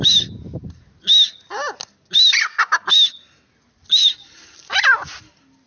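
Grey francolin calling: a run of short, high chirping notes, mixed with a few lower calls that rise and fall in pitch. A low rumbling noise fills the first second.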